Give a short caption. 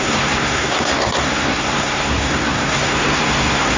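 Hornby Jouef HO-scale 141 TA model steam locomotive running slowly on analogue power.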